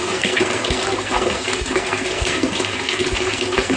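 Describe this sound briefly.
Kitchen tap running into a plastic basin in a steel sink while leafy greens are swished and rinsed in the water, with small splashes and clicks.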